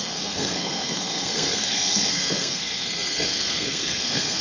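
Steady hiss of escaping steam from a steam locomotive.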